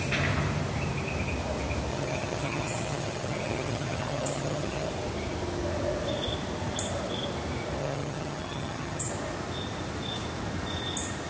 Soundscapes > Nature
outdoor ambience (birds, wind, dogs)
soft backyard ambiance, birds chirping, wind sounds, random neighborhood sounds. recorded from a phone, from a backyard.
ambiance, backyard, birds, field-recording